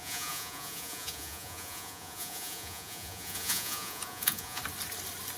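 Dry leaf litter rustling and crackling under shifting macaques, with a cluster of sharp clicks about three and a half seconds in.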